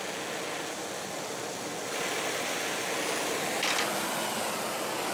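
Handheld gas torch burning with a steady hissing rush as its flame heats a steel knife blade for heat treating. A brief sharp click about three and a half seconds in.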